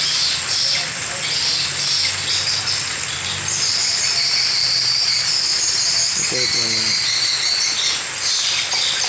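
Insects trilling in wet grassland: one steady high-pitched trill throughout, with a lower pulsing chirr that turns continuous about three seconds in.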